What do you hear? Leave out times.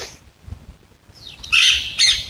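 Parakeets calling from a treetop: two bouts of shrill, rasping calls, each of several quick notes.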